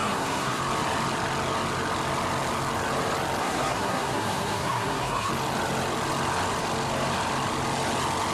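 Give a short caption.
Twin 425-horsepower Mercury inboard engines of an offshore race boat running hard. The engines make a steady, unbroken drone that neither rises nor falls.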